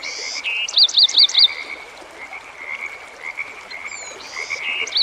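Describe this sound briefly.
Frogs calling.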